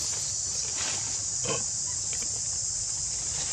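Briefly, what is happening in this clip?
Steady, high-pitched chorus of crickets or other insects.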